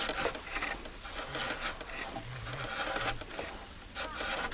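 Korean hanok chisel pushed by hand along a wooden beam, paring off thin shavings: four scraping strokes about a second apart.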